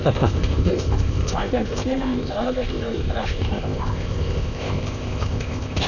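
People talking at a distance, over a steady low rumble that drops out for about two seconds near the end.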